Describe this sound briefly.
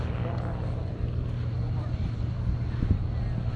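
Beach ambience: a low steady rumble.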